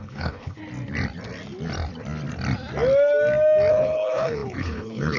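Hungry pigs grunting, then a loud, drawn-out squeal about two and a half seconds in that lasts about a second and a half.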